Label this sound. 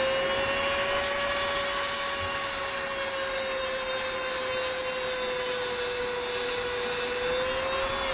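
rotary tool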